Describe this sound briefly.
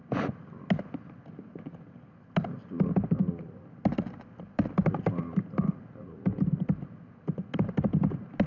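Typing on a computer keyboard.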